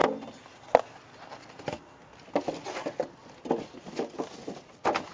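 Scattered light knocks and clatter, about eight at uneven intervals, from welding machines being handled and set in place.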